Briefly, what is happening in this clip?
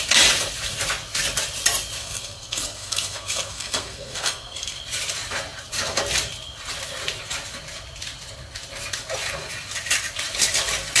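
Rats scrabbling on a wire-mesh cage trap and the metal can set in its top: faint scratching and light metallic clicks and clinks.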